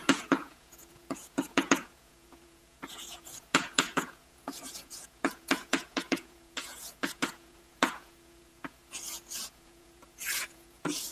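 Chalk writing on a chalkboard: faint clusters of short scratches and taps as lines of equations are written, with brief pauses between them.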